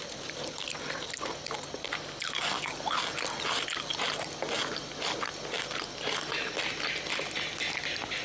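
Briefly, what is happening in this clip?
Close-up eating sounds: roasted meat being bitten, crunched and chewed, as many irregular crisp clicks and wet smacks.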